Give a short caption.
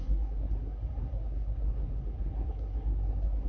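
Towboat diesel engines running steadily, heard inside the pilothouse as an even low drone with a faint hum above it and a few light clicks.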